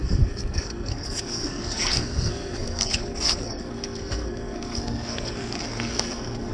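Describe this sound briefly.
JCB Loadall telehandler's diesel engine running steadily close by, while paper cement sacks are handled with rustling and knocks.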